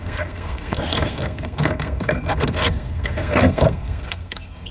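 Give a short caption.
Scattered clicks, knocks and rustling of a car's plastic gear-lever surround and cloth gear boot being handled and lifted off the gear lever.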